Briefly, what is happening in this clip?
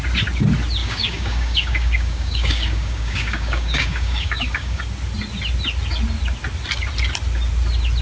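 Chickens clucking faintly in short scattered calls over a steady low hum.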